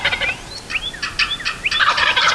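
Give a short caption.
Wild turkey toms gobbling again and again, about a dozen loud, rattling gobbles, some close together. Between them are runs of quicker, higher turkey yelps.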